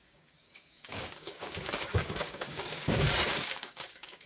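A cardboard shipping box being pulled open and a plastic-wrapped item lifted out, with crackling cardboard and crinkling plastic rustle. It starts about a second in and is loudest about three seconds in.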